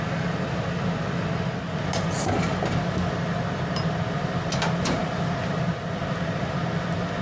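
Stainless-steel frying pan clinking against the gas hob's grate, a pair of metallic clicks about one and a half seconds in with a brief ring and another pair about four and a half seconds in, over a steady low hum.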